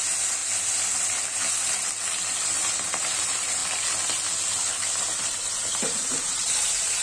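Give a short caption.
Whole small fish rubbed with turmeric and salt frying in hot oil in a kadai.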